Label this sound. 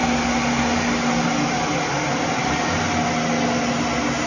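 engine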